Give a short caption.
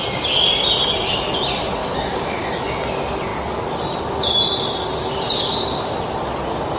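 Forest ambience: many short bird calls and chirps from several birds over a steady background hiss.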